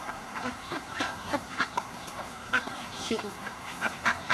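Mixed poultry calls: ducks quacking softly and baby chicks peeping, many short calls a second, with one lower falling call a little over three seconds in.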